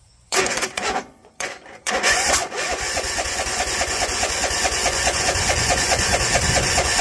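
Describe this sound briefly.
Bolens ST110 garden tractor's Tecumseh engine being cranked by its electric starter with choke on and starting fluid in the intake: two short stabs.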